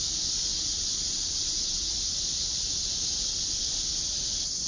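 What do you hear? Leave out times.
Steady high-pitched drone of an insect chorus in the trees, unbroken throughout, over a low rumble.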